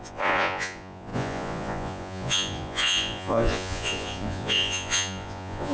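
Drinking glasses clinking together in a toast, several short ringing chinks in the second half, over the hubbub of people at the table.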